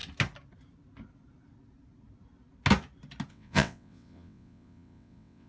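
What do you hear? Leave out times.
Galley cabinet doors and drawers being opened and shut: about six sharp knocks and clicks.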